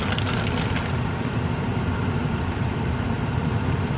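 Stove range-hood exhaust fan running with a steady low hum. A plastic bag of shredded cheese crinkles in the first second.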